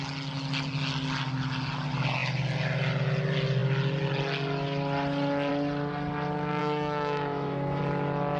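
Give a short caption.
Modified Pitts Special aerobatic biplane's piston engine and propeller running hard through aerobatic manoeuvres, the engine note swinging up and down in pitch as power and airspeed change.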